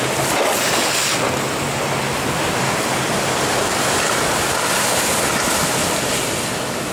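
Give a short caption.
Surf and wind noise, with the steady low drone of a motorboat's engine and repeated splashes as its hull crashes through the waves.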